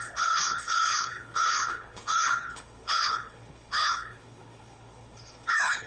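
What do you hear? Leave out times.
A crow cawing.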